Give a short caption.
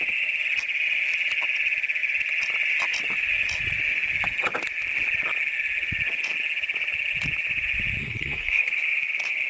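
Chorus of many Great Plains toads calling together: long, shrill trills overlapping into one continuous loud drone.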